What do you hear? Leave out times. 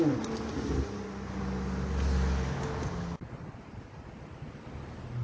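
Sports car engine accelerating past.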